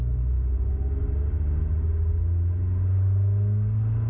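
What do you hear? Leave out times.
Car engine pulling uphill.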